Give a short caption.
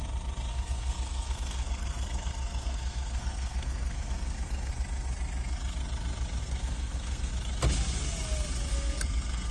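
Car engine idling, heard from inside the vehicle as a steady low rumble.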